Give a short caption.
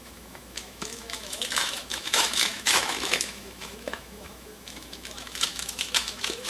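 Foil wrapper of a Panini Chronicles football card pack crinkling and tearing as it is opened by hand, in two bouts of rustling.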